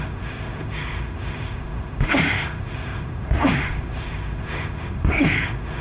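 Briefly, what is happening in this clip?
Gloved punches landing on a heavy punching bag.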